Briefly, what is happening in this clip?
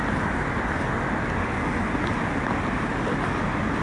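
Steady low rumbling noise of wind on a phone's microphone outdoors, with a few faint ticks.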